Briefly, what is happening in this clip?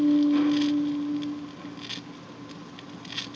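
A 45 rpm single playing out on a 1950s Dean portable record player, with surface crackle from the vinyl.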